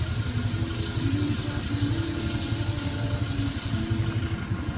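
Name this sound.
car engine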